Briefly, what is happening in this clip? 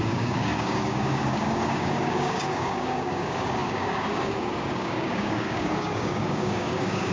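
A pack of race trucks running at speed around a short asphalt oval, several engines blending into one loud, steady drone that swells and eases a little as they pass.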